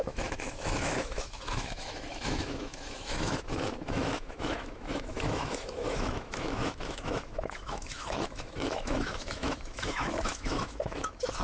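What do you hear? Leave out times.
Close-miked crunching and chewing of frozen ice bars: teeth bite and crack the ice in a dense run of crackles and scrapes.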